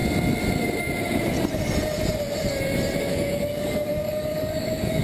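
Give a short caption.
Go-kart driven at speed, heard onboard.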